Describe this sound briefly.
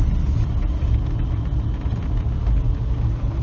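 Steady low rumble of a car driving, heard from inside the car.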